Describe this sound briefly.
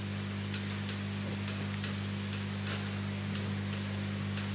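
Stylus tapping on a touchscreen board while handwriting.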